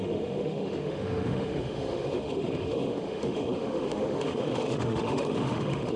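Small 250 W electric kick scooter riding along an asphalt street: a steady rumbling drone from its small wheels and motor, swelling a little about four and a half seconds in.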